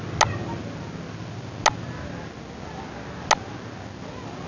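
Three single computer mouse clicks, about a second and a half apart, over faint room hiss.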